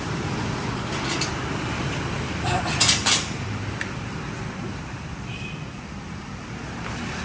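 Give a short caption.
Road traffic going by: a steady rumble of passing vehicles.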